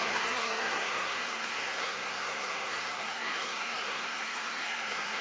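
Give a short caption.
Steam locomotive letting off a steady, loud hiss of steam, with no exhaust beat.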